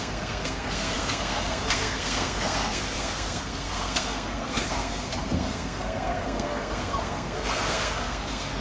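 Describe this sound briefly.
Indistinct voices talking in the background over a steady low hum, with scattered clicks and knocks.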